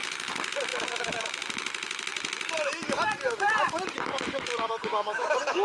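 Paintball markers firing in a rapid, evenly spaced string that stops about three seconds in, followed by scattered single shots and players shouting.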